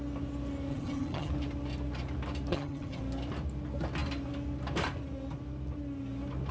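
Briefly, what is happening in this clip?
JCB digger's diesel engine running with a steady hum under load, while its bucket works a concrete-block wall.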